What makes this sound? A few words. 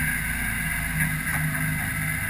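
outboard motor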